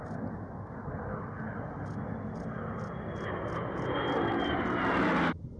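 Engine noise of a P-51 Mustang, an A-10 and an F-35 flying past together in formation. It builds steadily, with a faint high whine rising slowly in pitch, and is loudest just before it cuts off abruptly about five and a half seconds in, leaving a much quieter, wind-like background.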